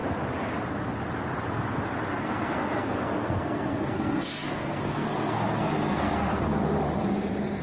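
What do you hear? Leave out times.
A heavy road vehicle's engine running close by.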